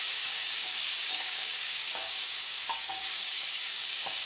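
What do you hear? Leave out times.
Diced pancetta sizzling in olive oil in a hot non-stick pan, a steady hiss, while a wooden spoon stirs it and now and then scrapes and knocks against the pan.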